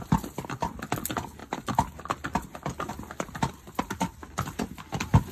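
Horses' hooves clip-clopping on a cobblestone path, an uneven run of sharp knocks.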